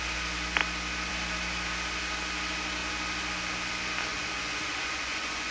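Steady low electrical hum under an even hiss, with a single sharp click about half a second in.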